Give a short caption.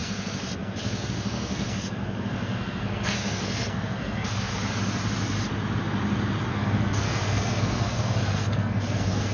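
Gravity-feed compressed-air paint spray gun hissing as paint is sprayed onto tractor bodywork, stopping and starting several times as the trigger is let go. A steady low hum runs underneath.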